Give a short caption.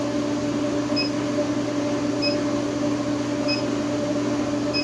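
High-frequency induction forge running with a steady hum while it heats a steel bar in its coil.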